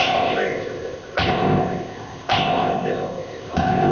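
Boxing gloves smacking into focus mitts: four hard punches about a second apart, each a sharp smack that trails off.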